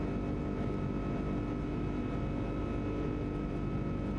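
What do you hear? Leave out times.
Airbus A340-600 cabin sound heard from a window seat over the wing during the climb after take-off: a steady jet-engine drone with a rumble and whining tones from the Rolls-Royce Trent 500 engines.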